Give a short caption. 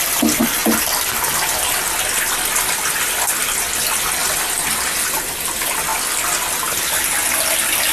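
Bathtub tap running a steady stream onto the tub floor by the drain, splashing.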